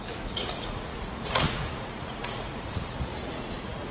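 Steady outdoor city background noise with a quick run of high metallic clinks that stops within the first second. A single whooshing sweep comes about one and a half seconds in, followed by a couple of faint clicks.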